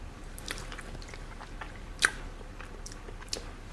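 Someone tasting chutney: faint chewing and mouth sounds with a few small clicks, one sharper about two seconds in.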